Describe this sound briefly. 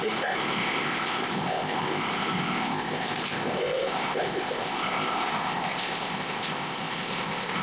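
Jeep CJ5's V8 engine running steadily at low speed as the Jeep crawls up a rock step, with faint voices over it.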